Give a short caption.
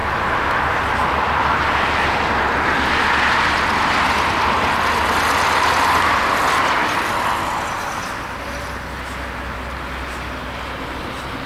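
A vehicle passing by.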